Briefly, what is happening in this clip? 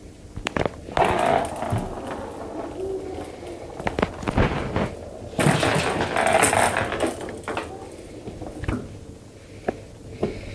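Scattered taps and knocks.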